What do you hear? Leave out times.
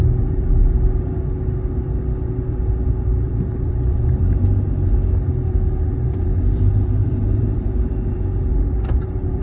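Low, steady rumble of a car heard from inside its cabin, with a steady hum and a few faint clicks.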